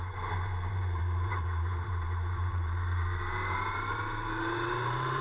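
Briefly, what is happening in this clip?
Motorcycle engine running under way, its pitch slowly rising and falling with the throttle.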